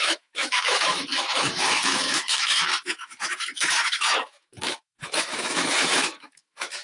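Inflated latex modelling balloons rubbing against each other and against hands as a balloon octopus is pressed and arranged into shape. A run of scratchy rubbing noises, broken by several short pauses.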